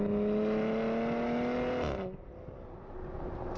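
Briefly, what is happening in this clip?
B9 Audi RS4's 2.9-litre twin-turbo V6 heard at the tailpipe of its Milltek non-resonated sports exhaust while driving.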